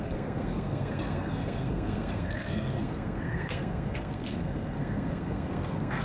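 Close-up eating sounds of a man eating soft chicken khichuri by hand: wet chewing and mouth noises with a few sharp smacks and clicks, and fingers gathering rice on a plate, over a steady low hum.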